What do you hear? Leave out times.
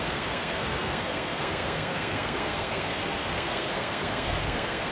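Mountain stream rushing steadily.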